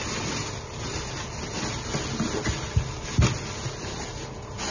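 Thin plastic bag crinkling and rustling as it is pulled off a bowl of risen dough, with a brief knock about three and a half seconds in.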